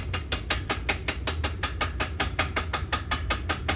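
Rapid, evenly spaced mechanical clicking, about six clicks a second at a steady strength, as grease caps are fitted on a Walker mower-deck carrier.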